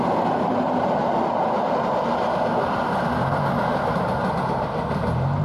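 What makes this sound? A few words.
electric train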